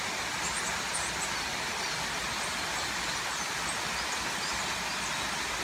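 Steady, even rush of a rocky woodland river flowing over stones.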